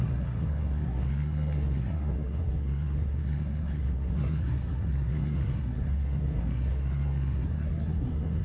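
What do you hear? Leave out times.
Harley-Davidson motorcycle engine running steadily under way, its low note rising and falling slightly with the throttle.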